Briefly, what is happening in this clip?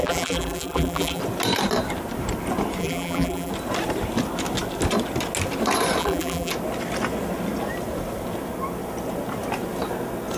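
Spinning reel being cranked and whirring as a hooked fish is played on a bent rod.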